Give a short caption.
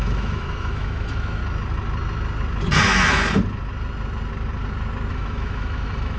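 Diesel engine of a 2006 Hino cargo truck idling steadily.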